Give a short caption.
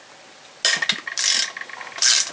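Ratcheting wrench clicking as a bolt on an outboard lower unit's bearing carrier is backed out: faint ticks and a sharp click.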